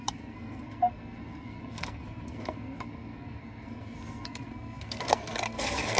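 Brown paper takeout bag rustling and crinkling as it is handled, with a few small clicks early on and a louder stretch of crinkling as it is lifted near the end, over a steady low hum inside the car.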